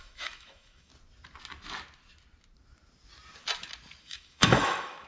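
Light scraping and handling noises, then a sharp metal bang with a short ring about four and a half seconds in, followed by a smaller knock.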